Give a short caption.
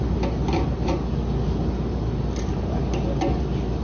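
Scattered light clicks and taps of a screwdriver and fingers working on a well pump pressure switch's terminals and cover, irregularly spaced, over a steady low background hum.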